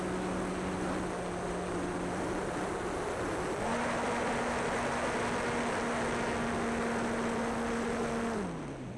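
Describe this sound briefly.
Engine and propeller of a Su-26 aerobatic model plane heard from on board, running at a steady pitch that changes with the throttle.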